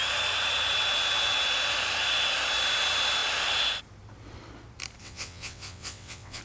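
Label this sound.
heat gun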